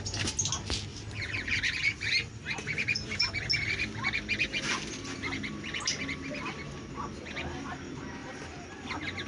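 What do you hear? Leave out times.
Domestic ducklings peeping repeatedly in short, high calls while they feed.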